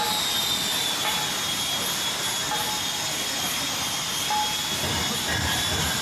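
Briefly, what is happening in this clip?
Factory machinery running.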